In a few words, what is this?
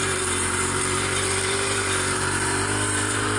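brush cutter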